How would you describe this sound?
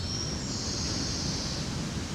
Soundscapes > Urban
INDUSTRIAL AMBIENT WIND kengwai cct
Ambient recording from an abandoned plant in the Charleroi region (25/5/25). Recorded by two Earsight standard Immersive Soundscapes microphones and a Sound Devices Mixpre6.